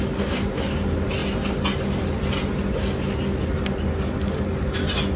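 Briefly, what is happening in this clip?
Small scrapes and taps of a metal spoon scooping dumpling filling from a bowl, with soft rustling of disposable gloves folding and pinching dumpling wrappers, over a steady low hum.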